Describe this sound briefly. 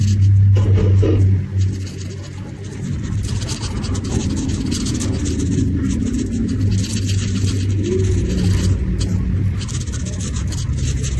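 Felt-tip marker scratching across paper in repeated short strokes as letters are coloured in, faint.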